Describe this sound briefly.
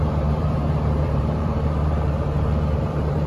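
Single-engine light aircraft's piston engine and propeller droning steadily in cruise flight, heard inside the cockpit.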